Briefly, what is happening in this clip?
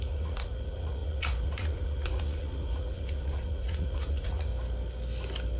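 Paper and cardstock being handled by hand: soft rustles and scattered light clicks and ticks.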